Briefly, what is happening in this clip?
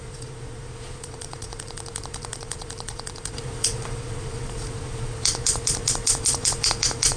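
Mechanical keyboard switches in a Geonworks Frog Mini being pressed in quick runs of clicky keystrokes.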